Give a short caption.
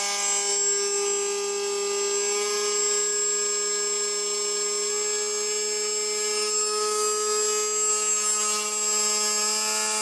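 Electric brushless motor and propeller of an AeroScout S2 RC plane throttled up from rest.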